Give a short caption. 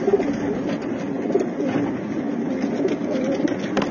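Domestic pigeons cooing: a steady, overlapping run of low coos that never stops for long.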